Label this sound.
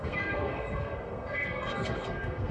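locomotive bell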